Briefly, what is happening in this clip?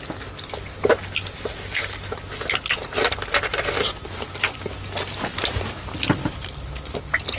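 Close-miked wet eating sounds of ripe mango slices being bitten and sucked, with scattered small mouth clicks and smacks.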